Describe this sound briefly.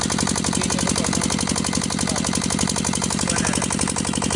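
An engine running steadily close by, with a fast, even thumping.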